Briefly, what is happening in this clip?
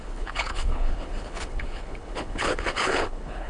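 Crunching, scraping strokes in hard, wind-packed snow, about a dozen at irregular spacing, as snow is cut and dug for blocks and a trench.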